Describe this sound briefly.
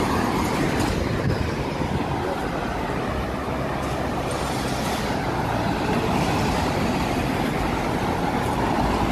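City street traffic noise: a steady rumble of cars on a wide avenue.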